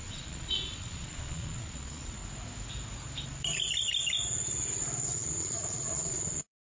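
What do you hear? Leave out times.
Birds chirping outdoors.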